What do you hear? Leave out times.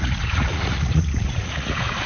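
Hands swishing and plunging clumps of sea grapes (lato seaweed) in shallow seawater to rinse them clean, the water sloshing and splashing irregularly, with wind rumbling on the microphone.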